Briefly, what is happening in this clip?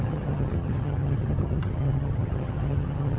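Motorboat engine running steadily with the boat under way, a low drone with water rushing in the wake.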